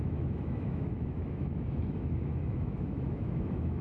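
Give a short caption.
Cabin running noise of an N700 series Shinkansen travelling at high speed: a steady low rumble of wheels, track and air, with a faint steady high whine.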